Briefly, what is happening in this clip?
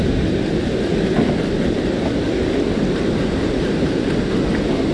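Steady roar of water released through a dam spillway's flood gates, churning the tailwater, mixed with wind buffeting the GoPro microphone.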